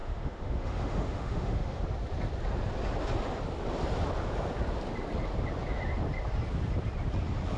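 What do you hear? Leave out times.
Waves breaking and washing over the boulders of a rock jetty, with wind buffeting the microphone.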